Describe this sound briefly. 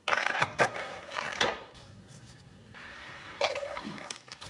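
Close-up kitchen handling sounds: metal moulds and utensils clinking and knocking on the worktop and plate, mixed with short stretches of scraping and rustling.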